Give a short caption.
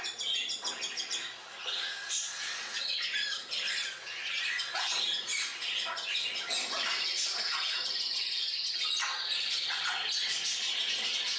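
Young African grey parrots, Congo and Timneh, squawking and calling over one another in a stream of short, repeated squawks and clicks.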